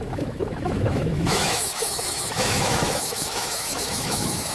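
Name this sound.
die grinder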